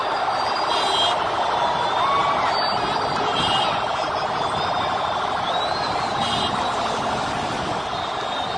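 Steady, loud din of a large outdoor crowd, with a few faint short whistle-like tones gliding over it.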